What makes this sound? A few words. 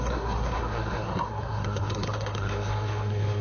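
bulldozer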